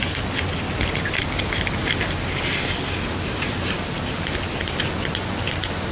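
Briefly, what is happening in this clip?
Fingers and fingernails scratching and tapping on a dry cinnamon stick.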